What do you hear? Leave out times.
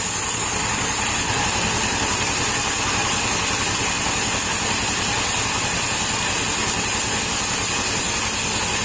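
Sawmill's stationary engine running steadily, driving the large circular saw as a palm-tree log is ripped lengthwise: a constant mechanical drone with a steady high hiss over it.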